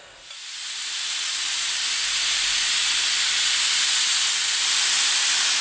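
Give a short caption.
Ex-GM&O 4-6-2 Pacific steam locomotive #425.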